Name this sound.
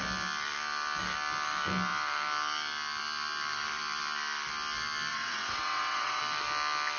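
hair trimmer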